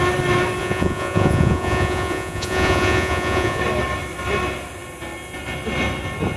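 Machinery of a giant mechanical dragon running, a steady whine over a low rumble, as it moves its head. A single sharp click comes about two and a half seconds in.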